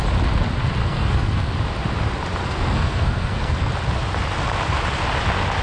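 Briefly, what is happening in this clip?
Wind rushing in through the open window of a moving SUV and buffeting the microphone, over a steady low road rumble.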